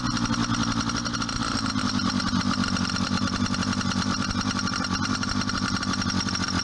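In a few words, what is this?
bicycle engine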